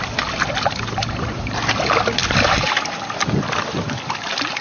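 Shallow muddy water splashing and sloshing as a man wades and hauls hooked fish on a bottle-float line out of it. Wind rumbles on the microphone until about halfway through.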